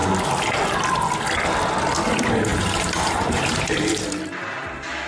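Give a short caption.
Kitchen tap running into a bowl of tomatoes in a stainless steel sink, splashing as the tomatoes are rubbed clean by hand.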